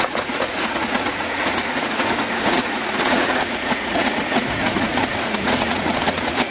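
Electric stand mixer kneading a soft barley-and-wheat bread dough in its steel bowl. The motor runs steadily, with many small knocks from the dough hook working the dough, building up as it starts.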